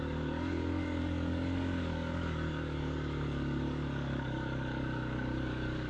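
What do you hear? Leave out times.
Motorcycle engine running on a ride, its pitch rising and falling as the throttle opens and closes.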